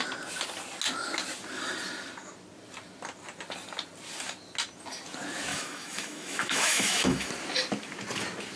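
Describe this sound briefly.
Wooden toy blocks and a wooden block train being handled, giving scattered light clacks and knocks at irregular intervals.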